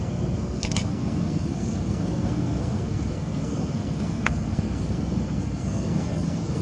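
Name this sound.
ambient noise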